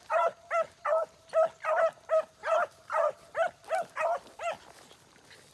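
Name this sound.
dog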